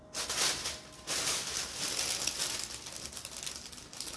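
Rustling and handling noise close to the microphone, rising and falling unevenly, as a paper message card and its gift packaging are moved about and picked up.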